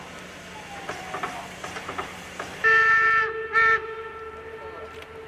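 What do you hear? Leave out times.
A standing steam locomotive hissing steam, with a few metallic clanks.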